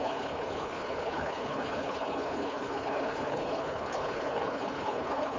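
Tractor engine running steadily, heard from inside the cab as the tractor turns at the field edge.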